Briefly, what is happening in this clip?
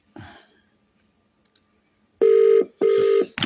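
A telephone ringing tone in a double-ring pattern.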